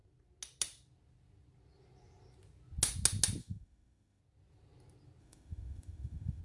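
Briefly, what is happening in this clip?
Steel tweezers clicking against a brass lock cylinder and its small pins as the pin stacks are picked out of the chambers during disassembly. A few scattered sharp metallic clicks.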